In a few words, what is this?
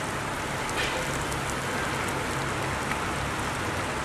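street ambience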